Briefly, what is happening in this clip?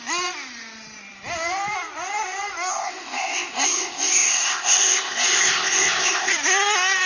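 Small nitro engine of a Team Associated MGT 4.6 RC monster truck revving hard and dropping back again and again as the throttle is blipped on and off, its high buzzing pitch rising and falling constantly.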